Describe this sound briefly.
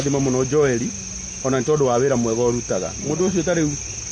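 Crickets chirring steadily in a continuous high-pitched drone, under a man talking throughout.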